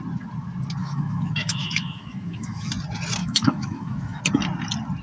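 A person drinking soda from a plastic bottle: scattered small clicks of swallowing and the plastic bottle, over a steady low hum.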